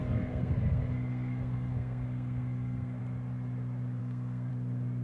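Red DB Talent 2 electric multiple unit running away from the listener: a steady low hum with rolling noise on the rails, slowly fading. Gusts of wind buffet the microphone in the first second.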